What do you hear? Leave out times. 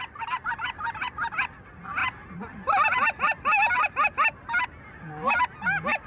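A large flock of geese calling overhead: many short honks overlapping.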